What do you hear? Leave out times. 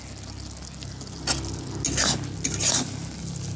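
Noodles in masala sauce sizzling faintly in an iron kadhai.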